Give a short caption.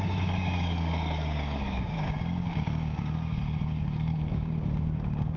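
Yamaha Viper snowmobile coasting down from about 100 mph with the throttle off.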